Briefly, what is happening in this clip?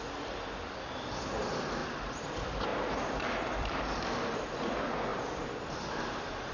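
Stock-class electric 1/10 touring cars racing on a carpet track, their motors giving a high whine that rises and falls as they pass. Several sharp knocks come through.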